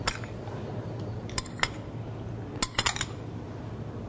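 Light clicks and taps of a small container of coconut milk powder being handled over a glass bowl of granola: one near the start, two a little later, and a quick cluster of about four near the end, over near silence.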